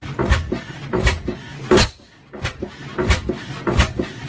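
A 50 hp Superior single-cylinder horizontal gas engine running slowly, a few sharp clacks and knocks a second from its running gear and firing, with a brief lull about two seconds in.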